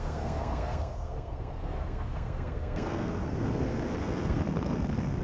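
Propeller plane's engine droning under heavy wind rushing past the open door. About two and a half seconds in, the wind on the microphone turns louder and rougher as the jumper climbs out into the slipstream.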